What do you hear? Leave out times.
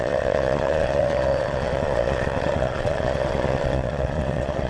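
Enduro dirt-bike engine running steadily under way, its pitch wavering a little, with brief clattering knocks.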